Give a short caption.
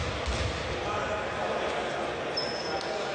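Basketball being bounced on an indoor court floor.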